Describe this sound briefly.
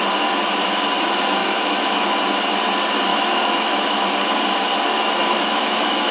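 Ninja Creami ice cream maker's motor running a processing cycle, a loud, steady machine whir with a constant whine.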